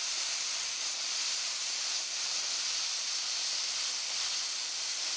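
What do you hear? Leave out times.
PrimeWeld CUT60 60-amp air plasma cutter with its IPT-60 torch cutting through 3/4-inch mild steel at full 60 amps on 220 V. The plasma arc and air jet blasting through the kerf make a steady, loud hiss.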